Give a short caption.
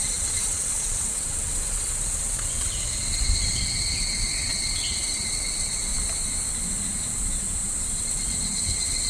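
A chorus of cicadas droning steadily in the summer woods, a continuous high-pitched buzz.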